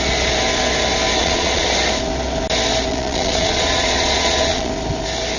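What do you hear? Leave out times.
Bench grinder with the threaded steel part of a tap reseating tool held against its spinning wheel: a steady grinding hiss over the motor's hum.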